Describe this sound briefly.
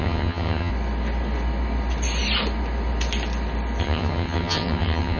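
Close-up eating sounds of snow crab legs: wet sucking and smacking as meat is pulled from the shell.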